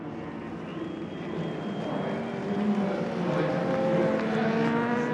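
Racing superbike engine at high revs, growing steadily louder over the first few seconds as the bike comes closer.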